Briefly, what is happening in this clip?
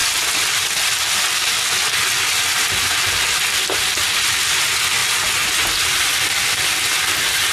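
Chopped vegetables, celery just added, sizzling in oil in a frying pan, a steady hiss that eases slightly.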